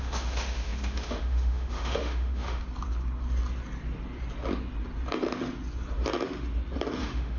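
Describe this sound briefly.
Close-up crunching and chewing of frost-covered ice.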